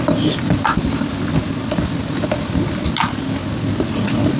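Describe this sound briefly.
Hands crumbling and sifting broken reformed gym chalk: powder and small crumbly lumps crunching and rustling between the fingers, with irregular sharp crackles.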